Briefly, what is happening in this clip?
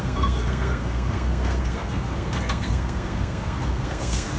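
Inside a Volvo city bus under way.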